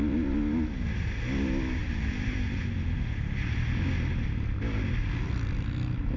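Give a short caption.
Honda motocross bike engine heard close up from a mount on the bike, revving hard and easing off again and again.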